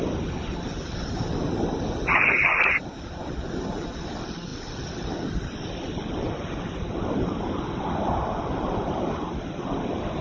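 Wind buffeting the microphone of a body-worn camera, with rustling as it moves through tall grass, and a short burst of radio static about two and a half seconds in.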